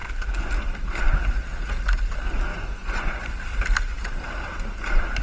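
Rowing eight under way at race pace: oars clicking and clunking in their oarlocks several times over the stroke cycle, over a steady rush of water along the hull.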